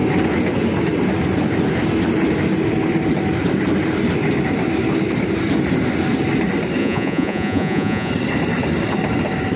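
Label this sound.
train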